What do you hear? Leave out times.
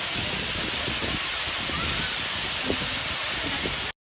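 Water pouring down a tall rock-face waterfall, a steady rushing hiss.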